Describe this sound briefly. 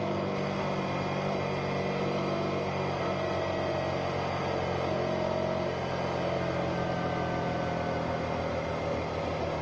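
A motorcycle engine running steadily while riding.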